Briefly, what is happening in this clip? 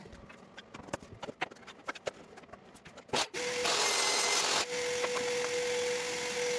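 Benchtop table saw running: a steady motor tone under a loud rushing noise as the blade cuts thin strips of oak.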